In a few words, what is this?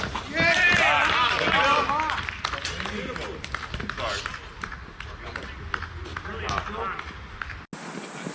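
football match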